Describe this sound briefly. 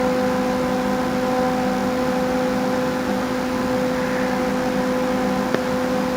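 Steady electrical-sounding hum, with a few faint ticks.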